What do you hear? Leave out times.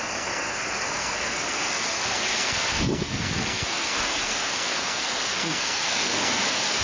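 Torrential rain pouring down, a steady, loud hiss of heavy downpour.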